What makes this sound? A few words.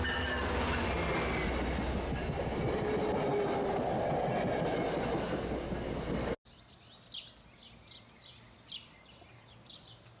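train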